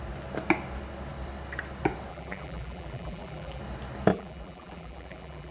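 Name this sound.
squeeze bottle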